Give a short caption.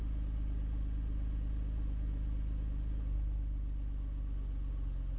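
Porsche 911 997 Carrera 4S's 3.8-litre flat-six idling steadily shortly after a cold start.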